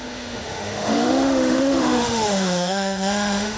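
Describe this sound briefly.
Ford Escort Mk II rally car engine revving hard: the pitch climbs, drops when the driver lifts or shifts, and climbs again several times.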